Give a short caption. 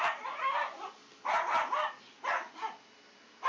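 Jack Russell terrier puppy barking and yapping non-stop in quick runs of sharp barks with short breaks, at a vacuum cleaner whose motor noise runs steadily underneath.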